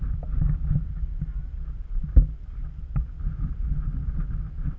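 Wind buffeting the camera's microphone in a steady, uneven rumble, over water sloshing below. Two sharp knocks come a little before halfway and again a moment later.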